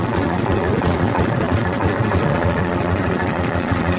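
Engine of a roadside sugarcane juice crusher running steadily.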